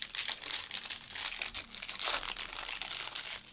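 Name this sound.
card pack wrapper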